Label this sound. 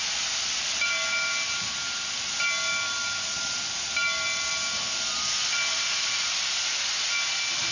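steam locomotive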